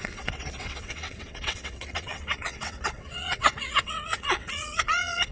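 Red fox chattering while being petted: rapid clicks, then a string of short, high, wavering whining calls that grow louder near the end.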